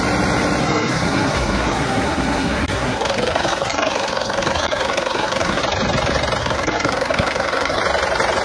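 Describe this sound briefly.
Diesel farm tractor engine running steadily while working through a flooded, muddy field. Its pitch and loudness shift abruptly a few times.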